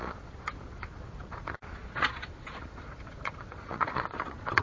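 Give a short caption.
Irregular clicks, knocks and light rattles from a metal ladder deer stand and gear as a man handles its seat and frame while standing on it.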